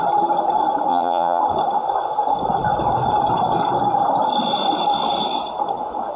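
A scuba diver breathing through a regulator, heard underwater: exhaled bubbles rumble out, then a short hissing breath in about four and a half seconds in.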